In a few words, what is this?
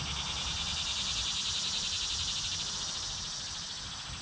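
insects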